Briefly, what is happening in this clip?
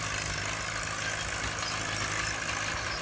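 Several vintage OM crawler tractors running steadily as they pull plows.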